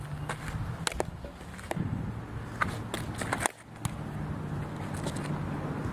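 Softball bat hitting balls: short sharp knocks, several times, over a steady low background hum.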